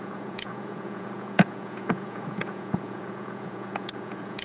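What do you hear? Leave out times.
Irregular sharp clicks of a computer keyboard and mouse as code is typed and edited, over a steady electrical hum and hiss.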